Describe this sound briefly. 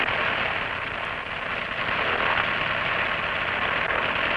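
Light single-engine airplane's engine and propeller running steadily, heard from inside the cabin on a landing approach.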